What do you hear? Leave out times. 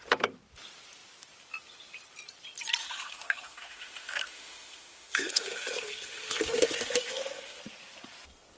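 Birch sap poured from a plastic bottle into a glass jar.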